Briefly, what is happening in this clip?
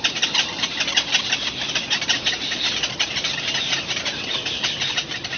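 Black-crowned night heron chicks in the nest giving a continuous rapid ticking chatter.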